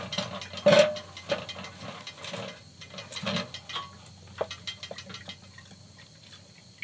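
Small steel wood-burning tent stove being loaded: metal clicks and knocks from its door and body, with dry twigs and leaves rustling as they are packed into the firebox. The loudest knock comes about a second in, and the clicks thin out after about five seconds.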